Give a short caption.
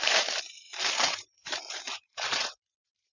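Wrapping crinkling and tearing in four short bursts as a packaged beanie is opened by hand.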